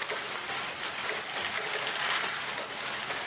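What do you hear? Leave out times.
Many small plastic balls clattering and rolling through the tracks, spiral tubes and lifts of a running LEGO Great Ball Contraption. The clatter is a dense, continuous rattle of tiny clicks, with no pauses.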